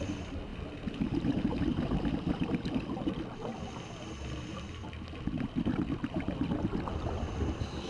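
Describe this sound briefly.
Scuba diver breathing through a regulator underwater.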